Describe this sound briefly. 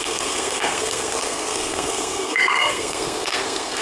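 Chopped red onion and garlic sizzling steadily in hot olive oil in a wok, with scattered small crackles.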